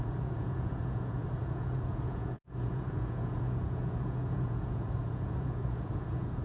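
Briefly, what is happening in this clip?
Steady engine and road drone inside a moving vehicle at highway speed, with a low hum and tyre noise.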